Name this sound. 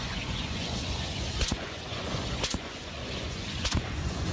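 fire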